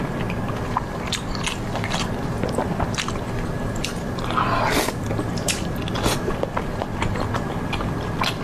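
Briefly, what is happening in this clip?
A person chewing and biting food close to a clip-on microphone, with many short mouth clicks throughout. A faint steady hum sits underneath.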